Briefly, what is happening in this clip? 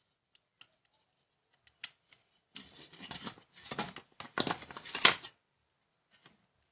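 Handling noise from an opened computer power supply: its metal case, circuit board and wires being moved and turned over. Scattered clicks.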